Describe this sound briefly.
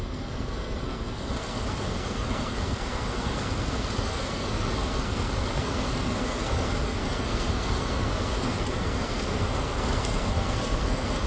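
Steady low rumble of a car driving through heavy rain, with road and rain noise.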